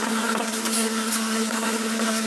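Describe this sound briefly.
Extra-fine steel nib of a Pilot Penmanship fountain pen scratching faintly across paper in short strokes as letters are written. Under it runs a steady low hum.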